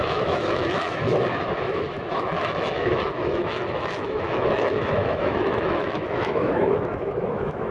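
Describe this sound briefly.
Loud, sustained jet noise from a Eurofighter Typhoon, its twin EJ200 turbofans, flying low and fast overhead.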